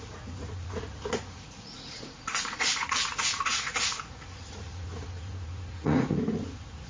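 Large paintbrush scrubbing with about six quick hissing strokes over a second and a half, then a single sharp knock with a short low ring.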